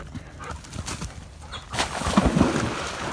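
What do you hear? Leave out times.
A black Labrador and a border collie dash through grass and leap into a shallow creek.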